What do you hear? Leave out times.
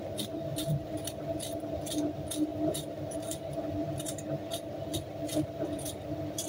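A small kitchen knife cutting a green capsicum (bell pepper) into small pieces in the hand, making a quick, irregular series of short snicks. A steady low hum runs underneath.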